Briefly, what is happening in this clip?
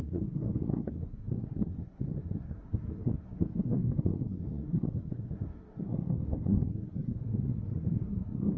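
Wind buffeting the camera microphone.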